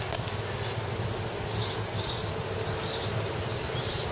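Insects chirping in short high pulses, about two a second, starting about one and a half seconds in, over a faint steady low hum. One sharp knock comes just after the start.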